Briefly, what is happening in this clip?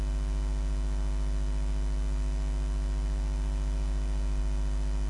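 Steady electrical mains hum and buzz from the recording setup: a constant low drone with several fixed overtones above it and a faint hiss.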